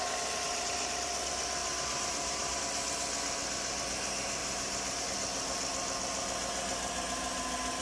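Chevrolet Tahoe engine idling steadily, heard up close in the engine bay.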